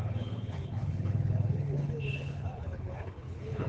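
Busy street at night: a vehicle engine running nearby as a steady low hum, with people talking in the background. The sound drops out for an instant near the end.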